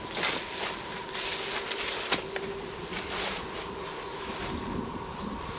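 Insects buzzing steadily, with several brief bursts of noise and one sharp click a little under two and a half seconds in.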